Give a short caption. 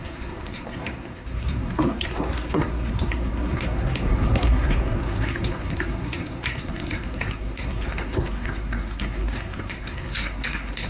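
Cats licking and chewing a soft wet snack from plates: faint, quick wet clicks and smacks.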